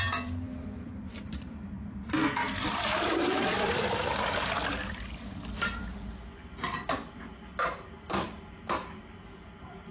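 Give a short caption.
Geese honking.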